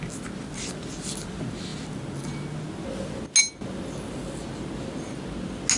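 Kitchen utensil clinking against a bowl twice, two short ringing clinks about two and a half seconds apart, between faint handling sounds.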